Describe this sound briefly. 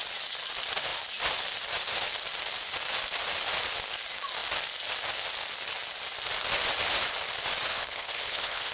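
Hilsa fish steaks sizzling steadily as they shallow-fry in hot oil in an aluminium kadai.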